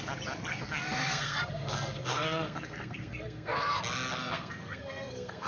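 A flock of white domestic geese honking, with several birds calling over one another. Louder honks come at the start, about three and a half seconds in and again at the end, with softer, lower calls in between.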